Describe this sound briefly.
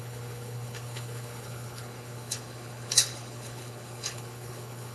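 Metal toggle latch with red grips being worked on a metal cabinet panel: a few light metallic clicks.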